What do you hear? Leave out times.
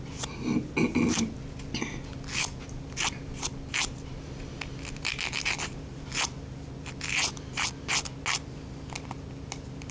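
Nail file rasping against a fingernail in short, irregular strokes, filing the edge of an applied nail-dress strip.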